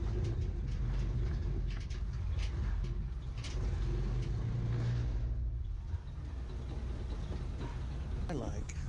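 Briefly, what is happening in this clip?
Small motorcycle engine of a motorcycle-tricycle with a covered cab running steadily as it is ridden over a rough dirt yard, with frequent rattles and knocks from the cab and frame.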